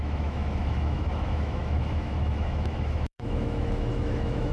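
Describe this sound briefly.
Steady, loud low rumble of a vehicle on the move, in several short clips joined together.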